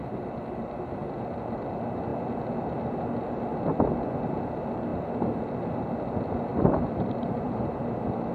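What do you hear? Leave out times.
Steady hum and rumble of a stationary train's onboard equipment running, growing slightly louder, with a few short knocks or clanks.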